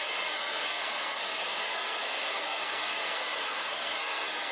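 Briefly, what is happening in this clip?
Rotabroach Panther magnetic drill running, its annular cutter cutting a hole through a steel beam. It gives a steady high motor whine over a cutting hiss.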